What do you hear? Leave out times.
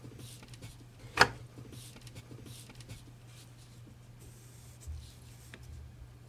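Two sharp clicks.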